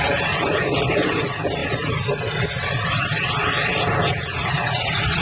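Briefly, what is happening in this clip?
Steady, loud engine noise from heavy machinery, with a slow swirling, phasing sweep running through it.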